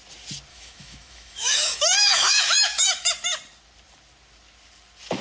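A man laughing while holding it back: a run of quick, high-pitched, squeaky giggles for about two seconds, then a short breathy snort of laughter near the end.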